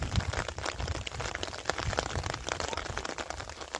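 Rain falling, heard as dense, irregular small drop hits over a steady hiss, with a low rumble underneath that eases off near the end.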